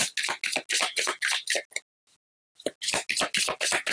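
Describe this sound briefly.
A deck of tarot cards shuffled by hand: fast runs of clicking cards in four bursts with short pauses between.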